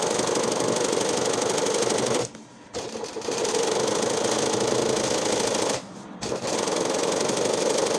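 Sewing machine running fast and steadily, stitching machine embroidery on hooped cloth. It stops briefly twice, once a little under two and a half seconds in and again about five and a half seconds in, then picks up again.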